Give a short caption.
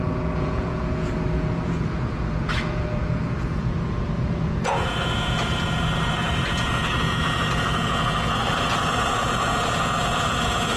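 Acer AGS-1224AHD hydraulic surface grinder running.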